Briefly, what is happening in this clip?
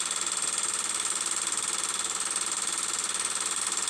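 Steady, unchanging hum and hiss with several constant tones and no separate events.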